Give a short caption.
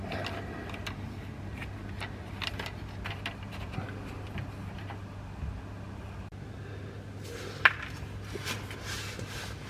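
Gloved hands handling a diesel heater's fuel line and fuel pump fittings.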